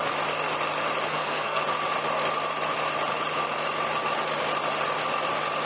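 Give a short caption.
Borewell drilling rig running steadily: a loud, dense machine noise with a steady high whine through it.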